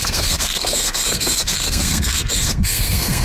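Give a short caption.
Aerosol spray paint can hissing as paint is sprayed onto a steel freight car, in long passes broken by many brief stops where the nozzle is let go, over a low rumble.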